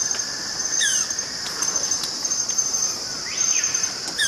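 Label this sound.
insects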